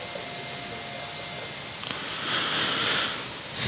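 Steady background hiss of a quiet studio room, with a soft breath-like rush of noise a little past halfway; speech begins right at the end.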